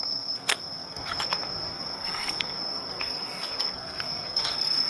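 Grass insects trilling steadily in one continuous high-pitched tone. A sharp click comes just under a second in, with a few fainter clicks and rustles after it.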